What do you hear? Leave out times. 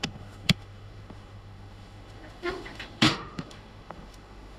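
Metal clatter and sharp clinks as the air cleaner end cover on a Caterpillar D11 bulldozer is worked loose and pulled off.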